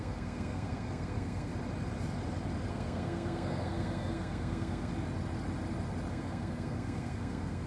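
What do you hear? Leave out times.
Interior running noise of a city bus on the move: a steady low engine drone and road rumble, with a thin steady whine above it.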